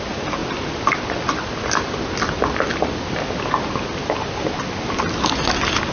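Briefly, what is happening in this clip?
A Kai Ken dog slowly chewing a Purina Dentalife dental chew: irregular crunches and clicks of its teeth on the chew.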